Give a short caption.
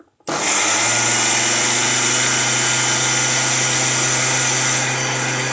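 A few light knocks.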